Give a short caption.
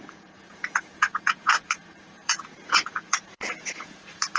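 An irregular series of small sharp clicks, about two dozen, some in quick runs, from fingers pressing the little push buttons of a precision voltage reference.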